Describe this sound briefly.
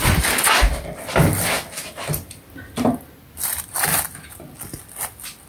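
Handling noises: irregular rustling and light knocks as a cling-film-covered bowl is moved about and set down on a gas stove top.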